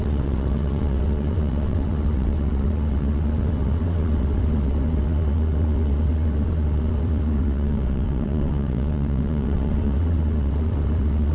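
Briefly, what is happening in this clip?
Cockpit noise of a Van's RV-12 light-sport airplane in flight: the steady drone of its Rotax 912 engine and propeller with airflow noise.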